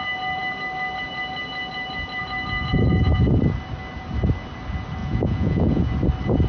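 Dutch level-crossing warning bell ringing with a steady, high ringing tone while the half-barriers lower; it stops about three seconds in, once the barriers are down. Irregular low rumbles follow.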